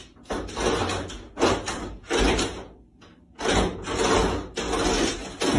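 A closed interior door scratched, rattled and bumped in repeated short bursts by a dog on the other side, with a pause about two and a half seconds in, until the door swings open near the end.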